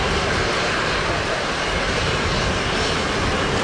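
Airbus A320-232's twin IAE V2500 turbofan engines at takeoff thrust on departure: a loud, steady jet noise.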